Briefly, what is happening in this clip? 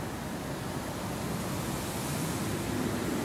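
Pop-up lawn sprinkler spraying jets of water.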